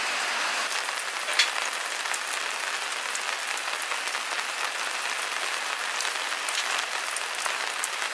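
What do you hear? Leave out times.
Steady rain falling, an even hiss, with a few light clicks.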